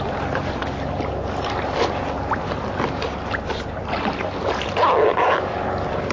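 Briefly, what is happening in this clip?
Water lapping against the hull of a fishing kayak on open sea, with light wind on the microphone, small scattered ticks of gear handling and a steady low hum.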